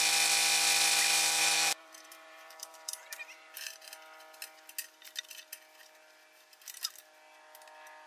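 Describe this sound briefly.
Kubota compact tractor's diesel engine running steadily.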